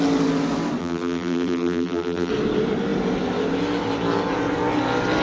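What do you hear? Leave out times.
Open-wheel modified race cars running at racing speed on a short oval, their engine notes swelling and fading several times as the pack passes and goes around the track, the pitch sweeping up and down with each pass.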